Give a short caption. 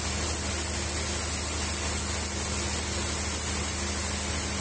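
Large band sawmill's machinery running with a loud, steady drone.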